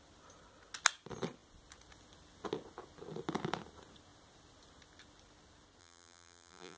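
Brass keys and small metal padlocks being handled: a sharp metallic click about a second in, then a cluster of softer knocks and rustles around two and a half to three and a half seconds in, and one faint knock near the end.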